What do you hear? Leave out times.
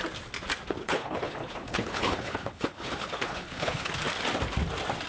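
Hammer blows and wood paneling cracking and breaking apart as the interior of an old camper trailer is torn out, with many sharp knocks through the first two-thirds.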